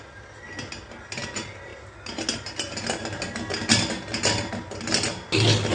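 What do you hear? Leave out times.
Metal clicks and clinks of a stainless-steel hand-cranked coconut scraper being put together.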